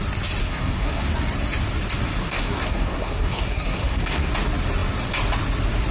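Steady low rumble of heavy diesel vehicle engines, from a loaded canter truck stuck in the mud and a tractor behind it, with several short sharp clicks or knocks scattered through.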